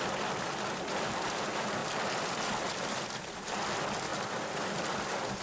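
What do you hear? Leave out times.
Heavy rain falling steadily in a thunderstorm, a dense even hiss with only small swells in loudness.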